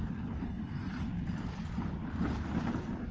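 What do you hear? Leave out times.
Wind buffeting the microphone: a steady low rumble that swells and eases, with a few light knocks.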